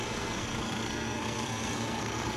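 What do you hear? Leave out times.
Cold-storage condensing unit's reciprocating refrigeration compressor running with a steady hum, its refrigerant charge topped up to the right pressure.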